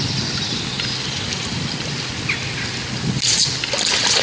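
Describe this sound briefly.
River water trickling, with birds calling faintly.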